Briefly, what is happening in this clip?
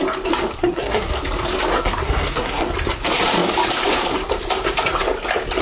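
Water running and splashing steadily.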